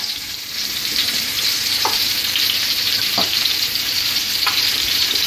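A blender jar clunks as it is lifted off its base, then a few light clinks over a steady hiss from a pot of beef broth simmering on the stove.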